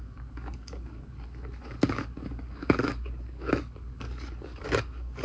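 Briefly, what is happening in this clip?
Powdery ice being chewed close to the microphone.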